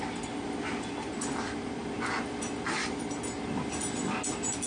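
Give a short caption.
Two pit bull terriers play-wrestling, making short, soft snuffling and mouthing noises.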